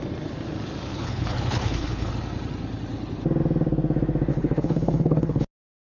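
Motorcycles passing along a road with their engines running. About three and a half seconds in, the sound switches to a closer, louder motorcycle engine with a fast pulsing beat, which cuts off suddenly near the end.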